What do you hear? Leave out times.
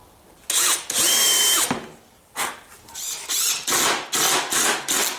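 DEWALT cordless drill/driver driving screws into plywood.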